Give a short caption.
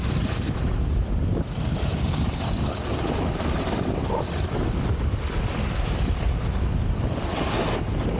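Wind buffeting the camera microphone over a snowboard sliding and scraping across packed snow. The scraping swells and fades several times.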